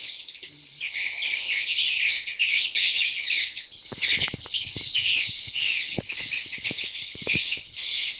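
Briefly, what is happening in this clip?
Edible-nest swiftlets twittering: a dense, continuous, high-pitched chirping.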